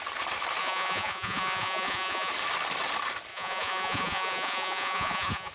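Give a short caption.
Wind buffeting the phone's microphone and skis hissing over groomed snow on a downhill run, in uneven gusts, with a steady high whine underneath.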